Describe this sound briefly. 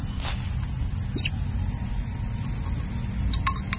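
Steady high-pitched insect drone over a low rustle of walking and handling in grass.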